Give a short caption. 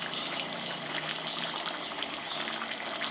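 Pan of thick aalu tama (potato and bamboo-shoot curry) simmering in a wok, bubbling with many small pops and crackles over a faint steady low hum.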